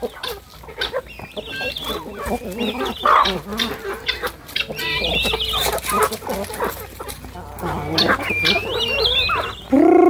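Chickens clucking softly while pecking feed, with a few high chirping calls mixed in. About a second before the end a much louder, steady drawn-out call starts.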